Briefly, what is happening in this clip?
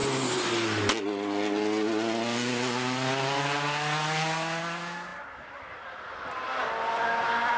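Rally cars passing at speed one after another on a tarmac stage, each engine note climbing and dropping with hard acceleration and gear changes.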